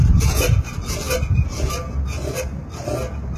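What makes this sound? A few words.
springpole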